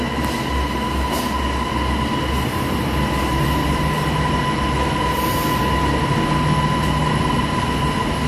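KONE TranSys elevator car travelling upward: a steady low rumble of the ride with a constant high-pitched whine over it.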